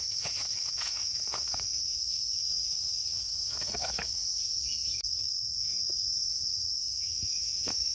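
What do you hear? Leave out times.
Steady high-pitched insect chorus droning without a break, with scattered brief rustles and clicks.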